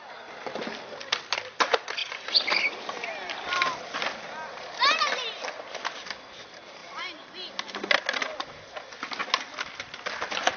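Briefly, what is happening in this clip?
Skateboard wheels rolling on concrete ramps, with sharp clacks of boards hitting the ground again and again.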